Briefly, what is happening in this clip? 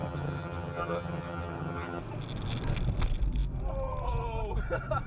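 Citroën DS3's 1.6-litre petrol engine heard from inside the cabin under hard acceleration.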